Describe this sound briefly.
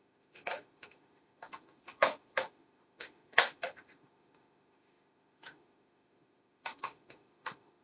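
Irregular sharp clicks and taps, some in quick clusters, as a hand screwdriver and fingers work screws into the plastic housing of a Bosch cordless-drill battery pack.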